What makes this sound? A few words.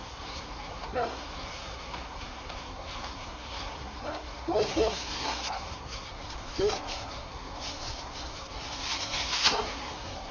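dog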